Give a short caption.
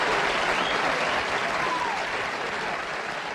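Studio audience applauding.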